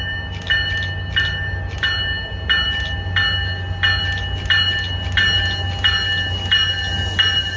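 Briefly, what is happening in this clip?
MBTA push-pull commuter train approaching and passing.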